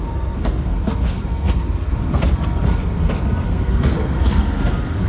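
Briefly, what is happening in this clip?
Narrow-gauge Kalka–Shimla toy train running on its track: a steady low rumble with sharp, irregularly spaced clacks of the wheels over rail joints.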